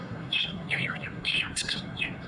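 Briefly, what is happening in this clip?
Budgerigar chirping.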